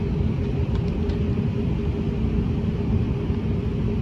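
Steady low rumble with a faint steady hum running through it.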